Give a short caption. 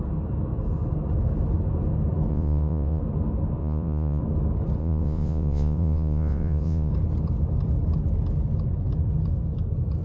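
Steady low rumble of a car's engine and tyres heard from inside the cabin while driving on a paved road.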